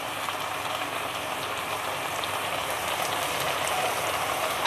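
Dried-fish batter fritters deep-frying in hot oil in a wok: a steady sizzling hiss with fine crackling from the bubbling oil.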